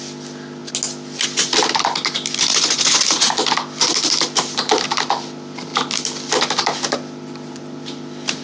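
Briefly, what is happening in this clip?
Computer keyboard being typed on in quick bursts of key clicks, with a couple of short pauses between words.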